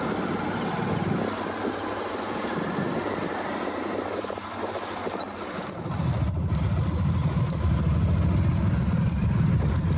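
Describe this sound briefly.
Motorcycles running along a bumpy dirt track, heard from a following bike, their engines a steady low drone under loud rushing noise.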